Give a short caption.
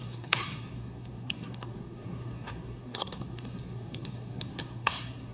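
Small clicks and scrapes of tools and plastic parts as an Amazon Echo Spot is taken apart.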